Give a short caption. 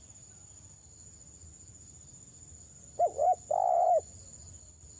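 Spotted dove cooing.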